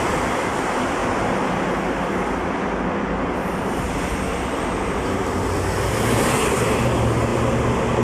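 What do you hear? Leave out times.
Road traffic on a multi-lane road.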